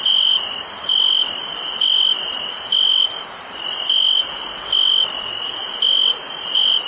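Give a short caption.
Crickets chirping on a summer night.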